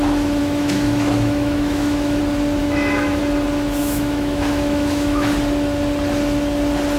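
Steady low electrical hum, a single low tone with a fainter overtone an octave above, from running machinery.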